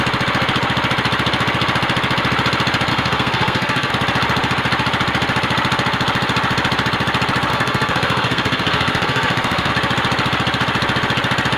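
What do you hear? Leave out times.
Small engine of a motorized outrigger fishing boat running steadily at low speed while crab net is paid out over the side.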